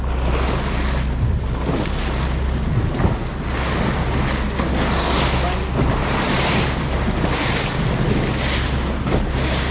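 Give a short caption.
Wind buffeting the microphone on a boat at sea, with waves and water washing against the hull.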